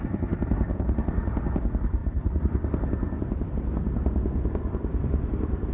sat on embankment helicopter flies over london
London, UK, 16 May 2011